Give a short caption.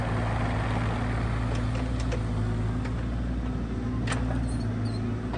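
Bobcat E35 mini excavator's diesel engine running steadily while its boom, arm and bucket are worked hydraulically.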